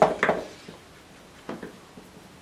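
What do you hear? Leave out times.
A paintbrush dabbing and tapping.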